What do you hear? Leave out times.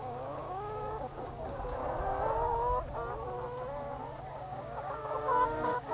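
A free-range flock of brown laying hens clucking and calling over one another, many overlapping calls at once, with a steady low rumble underneath.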